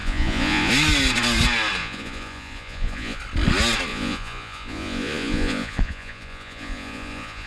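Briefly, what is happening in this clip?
Enduro dirt bike engine revving up and falling back again and again as it is ridden hard over a rough sandy track, heard from a camera mounted on the bike.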